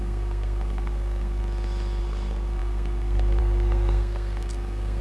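Steady electrical mains hum picked up by the recording microphone, briefly louder about three and a half seconds in, with a couple of faint clicks near the end.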